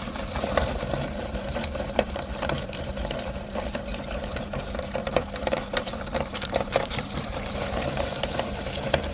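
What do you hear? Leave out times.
Metal meat grinder running continuously with a steady hum and dense, fast clicking and clattering as it grinds chocolate-coated ice cream bars and forces them through the cutting plate.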